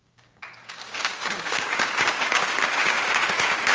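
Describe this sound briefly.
Audience applauding: after a brief hush.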